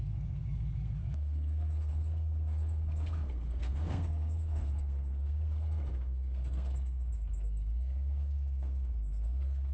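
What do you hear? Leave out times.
Lifted 4x4 truck's engine running loud and low under load off-road, heard from the cab.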